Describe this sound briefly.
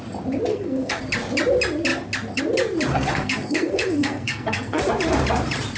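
Domestic pigeons cooing, a string of rising-and-falling coos repeated over and over.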